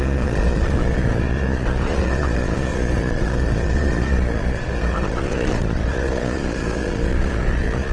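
Honda CRF dual-sport motorcycle running at a steady pace, its engine note holding even under a heavy rumble of wind and road noise on the microphone.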